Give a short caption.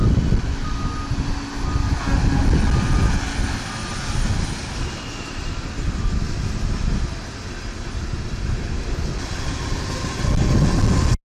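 Rail track-maintenance machines and freight cars rolling past with a heavy low rumble.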